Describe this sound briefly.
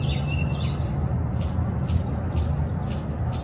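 Songbirds chirping in quick runs of short high notes, several different patterns in turn, over a steady low rumble.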